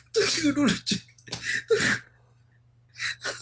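A man laughing helplessly in a string of breathy bursts. About half a second in, one burst carries a high, squeaky voice that slides down in pitch. There is a short pause near the end before two more bursts.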